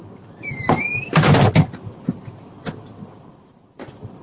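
A door opening: a brief high squeak about a second in, then a short clatter of knocks and rattles, followed by a few faint clicks.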